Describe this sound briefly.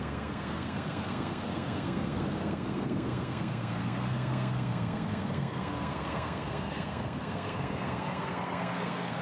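Road traffic passing.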